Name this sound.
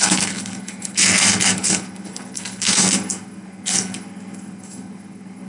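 booster pack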